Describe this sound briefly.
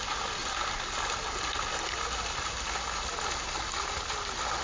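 Pond fountain jet splashing steadily back into the water: a continuous watery hiss with a few faint ticks.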